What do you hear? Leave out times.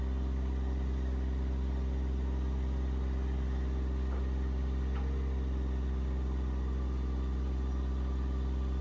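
Diesel engine running steadily at a constant idle, a low even drone with no change in speed.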